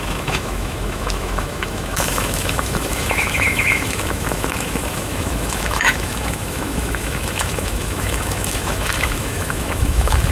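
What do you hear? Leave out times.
Pot of water spinach soup boiling, a steady bubbling hiss, with scattered sharp clinks of a ladle against the pot as the soup is served out.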